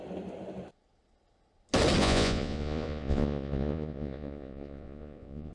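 Close thunder from a nearby lightning strike: a sudden crack about two seconds in that rolls off into a fading rumble over roughly four seconds, then cuts off abruptly. Before the crack, the rumble of an earlier strike also stops abruptly, just before a second in.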